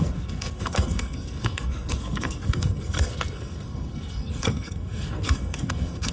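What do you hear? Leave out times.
Donkey hooves giving many sharp, irregular clicks and cracks over a low rumble, from hoof work or hooves striking hard ground.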